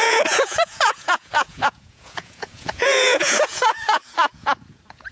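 Excited human voices: loud, high-pitched shouting and bursts of laughter in short repeated pulses.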